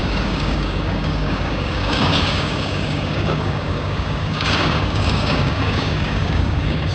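Komatsu demolition excavators, a PC290 and a high-reach machine, with their diesel engines running steadily. Two short bursts of rubble crunching and scraping come about two and four and a half seconds in.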